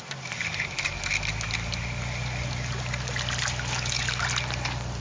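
Crucian carp splashing and skittering at the pond's surface as it is reeled in on a float rod. A steady low rumble of wind on the microphone sets in about a second in.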